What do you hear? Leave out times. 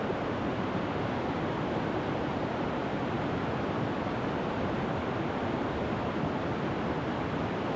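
Fast mountain river water rushing, a loud, steady, unbroken rush of water.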